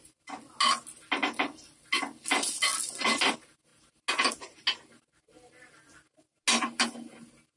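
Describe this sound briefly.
Metal spoon clinking and scraping against a non-stick paniyaram pan and a metal bowl as cooked paniyaram are lifted out one by one.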